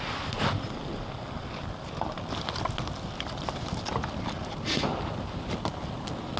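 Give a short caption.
Small wood-shaving fire crackling, with irregular sharp pops and snaps over a faint steady hiss.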